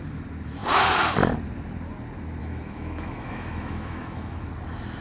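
Motorcycle engine idling steadily at a standstill, with a loud, sharp sniff through the rider's helmet about half a second in, from a nose running with hay fever.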